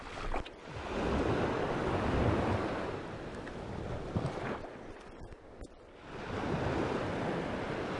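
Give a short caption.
Small waves breaking and washing up on a sandy beach.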